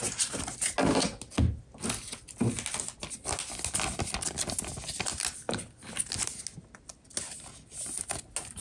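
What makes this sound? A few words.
card pack wrapper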